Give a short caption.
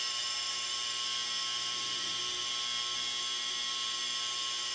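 BaByliss FX One cordless hair trimmer running at speed: a steady motor whine with many even overtones and no change in pitch. It measures about 80 dB on a sound level meter.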